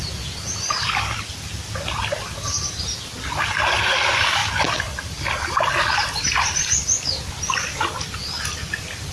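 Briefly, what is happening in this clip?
Shallow water splashing and sloshing in irregular bursts as a man wades and works with his hands in a flooded field, with birds chirping and a steady low rumble. Two sharp clicks.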